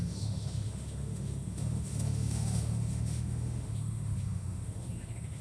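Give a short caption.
A low, steady motor hum.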